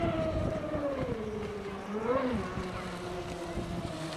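Twin brushless electric motors of a large RC racing boat whining at speed, the pitch sliding down over the first two seconds, briefly rising and falling again a little after two seconds, then holding steadier and lower.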